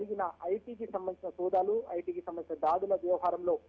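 Only speech: a man reporting in Telugu, in narrow, telephone-like sound.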